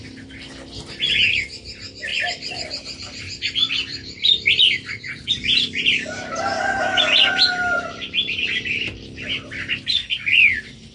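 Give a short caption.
Aviary birds chirping and twittering almost without pause.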